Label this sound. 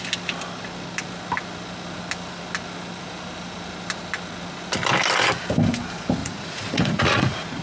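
keys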